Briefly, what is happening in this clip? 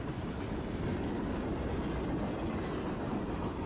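Freight train cars rolling past in a steady loud rumble, with wheels clicking over the rail joints.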